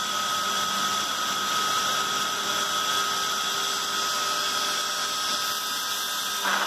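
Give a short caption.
CNC router spindle running with a steady high whine over a lower hum as the machine head repositions around the part.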